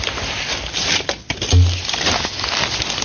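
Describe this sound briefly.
A hand scraping and scooping dry, crumbly soil out of a small burrow: repeated rough, gritty scrapes and rustles of loose dirt.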